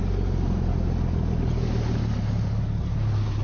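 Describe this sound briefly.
A 200-horsepower outboard motor on a bass boat runs under way.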